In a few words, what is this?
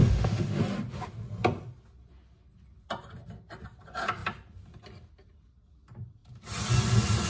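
cordless drill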